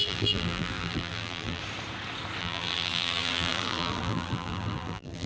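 Road traffic noise. A vehicle horn sounds briefly at the start, then a passing vehicle swells and fades over a few seconds above a steady low rumble.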